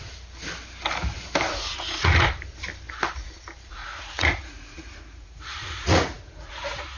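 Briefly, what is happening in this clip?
Irregular knocks, clicks and short rattling clatters of toys being handled and set down.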